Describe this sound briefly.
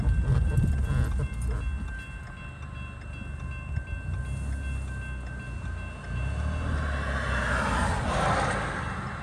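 Railroad crossing warning bell ringing in a steady repeated tone as the crossing gates come down, over a low rumble.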